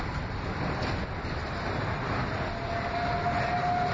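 R143 subway train pulling away along elevated track: a steady rumble of wheels on rails. A thin, steady high tone comes in about two-thirds of the way through and fades just before the end.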